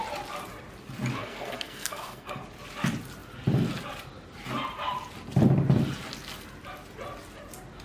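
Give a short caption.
Gloved hands kneading and pressing wet clay onto a stone slab, with several dull thumps as it is patted down.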